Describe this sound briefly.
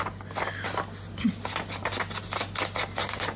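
Ink blending tool dabbed and swiped along the edges of a sheet of paper: a quick, irregular run of scratchy, papery strokes and taps, with the sheet being handled and turned, over a low steady hum.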